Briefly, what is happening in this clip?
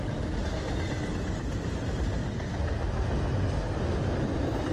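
Intermodal freight train rolling past at speed, its double-stack container cars and empty well cars on steel wheels: a steady rumble and clatter over the rails, with brief high squeals now and then.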